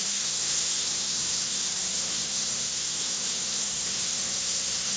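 Gas roof pump spraying a long stream of soft-wash mix through a J-Rod spray handle onto a shingle roof: a steady spray hiss over the pump engine's steady hum. The spray cuts off suddenly at the very end, leaving the engine running.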